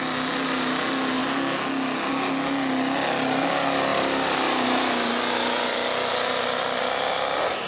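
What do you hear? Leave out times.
Pro street diesel pickup pulling a sled at full throttle: a steady engine drone climbing slowly in pitch under load, with a turbocharger whistle rising steadily to a very high pitch.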